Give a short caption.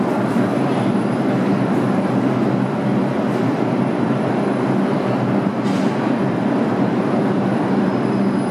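New York City IRT subway train on the express track at a station, running with a steady, unchanging noise and a low steady hum.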